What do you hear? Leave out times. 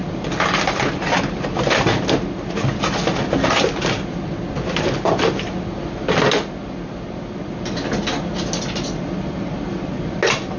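Rummaging through tools and supplies on a workbench: small hard objects clattering, scraping and being set down in irregular bursts.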